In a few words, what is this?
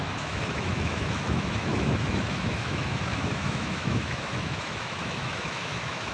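floodwater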